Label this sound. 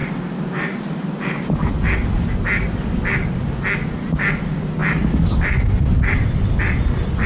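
footsteps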